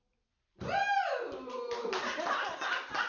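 A short final sung note, a pause, then a loud whoop just over half a second in, rising and falling in pitch, followed by a small audience clapping, laughing and talking.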